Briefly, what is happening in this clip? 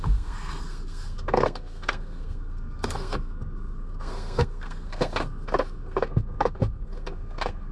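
Cabin of a stationary 2021 Audi Q5: a steady low hum throughout.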